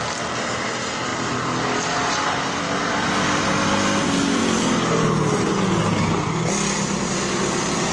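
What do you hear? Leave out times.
Several stock car engines running hard around a paved oval.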